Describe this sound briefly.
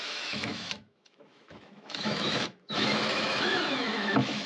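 Cordless drill cutting a hole through the wall of a plastic container. It runs in four spells.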